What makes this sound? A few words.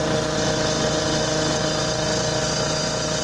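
rotary saw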